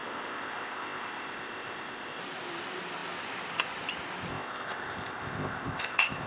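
A metal spoon clinking against a small stainless-steel bowl, in two pairs of sharp, briefly ringing clinks about four and six seconds in, over a steady hiss.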